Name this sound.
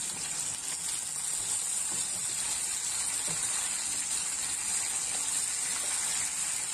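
frying meat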